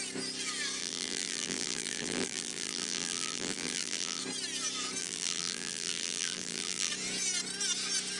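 Modern M2920 electric hand planer running steadily, its blades shaving a rough wooden beam.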